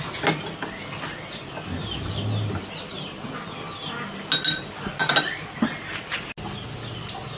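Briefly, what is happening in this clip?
Crickets trilling steadily, with scattered sharp clicks and knocks of things being handled.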